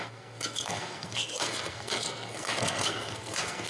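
Badminton rally sounds in a large indoor hall: scattered sharp hits of rackets on the shuttlecock, and shoe squeaks and footsteps on the court, over a low steady hum.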